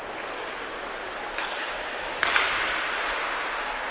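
Ice hockey rink ambience during play: a steady hiss of noise from the ice and the crowd, which grows louder about two and a half seconds in.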